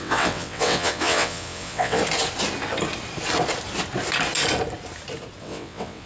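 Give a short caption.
Clinks and knocks of a thin perforated sheet-metal cover and hand tools being handled.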